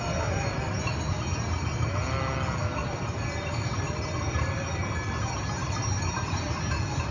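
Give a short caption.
A flock of sheep bleating again and again, with many bells jingling and ringing, over a steady low rumble.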